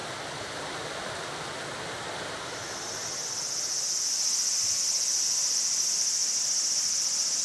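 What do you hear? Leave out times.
Mountain river rushing over rocks, a steady hiss of water.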